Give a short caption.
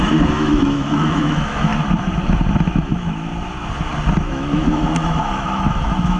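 2014 Honda CRF250 motocross bike's single-cylinder four-stroke engine heard from the rider's helmet camera, revving hard, its pitch rising and falling over and over as the throttle opens and closes.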